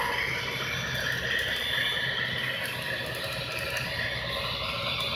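Model freight train running past on its track, a steady rattle of the cars' wheels on the rails.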